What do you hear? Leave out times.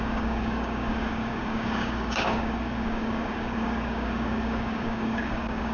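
Steady mechanical hum with a constant low tone, like a fan or air-conditioning unit running.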